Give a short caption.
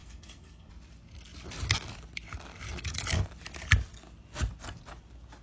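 Savannah monitor lizard biting into and shoving a raw egg around in its bowl: eggshell scraping and crunching, with several sharp knocks of the egg against the bowl.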